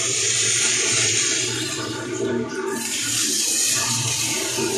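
Water running in a steady stream from a Jaquar Aria wall-mounted single-lever basin mixer's spout into a washbasin.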